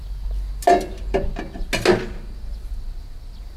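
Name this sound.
handling noise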